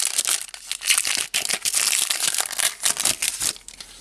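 Crinkly foil wrapper of a football trading card pack being torn open and crumpled by hand: a quick, irregular run of sharp crackles that stops just before the end.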